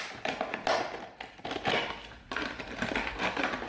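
Hard clear plastic packaging being handled and opened: two sharp plastic clicks, one at the start and one about a second in, followed by irregular crinkling and rattling of the plastic.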